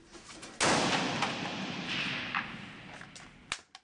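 A single shot from a Sig PE90 rifle in 5.56×45mm NATO, its report echoing and dying away slowly down a rock tunnel range. A short sharp click follows near the end.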